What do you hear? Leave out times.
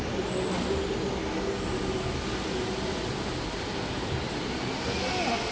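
Steady city street traffic.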